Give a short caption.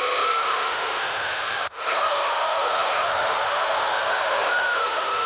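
Loud, harsh distorted noise from many audio tracks mashed together.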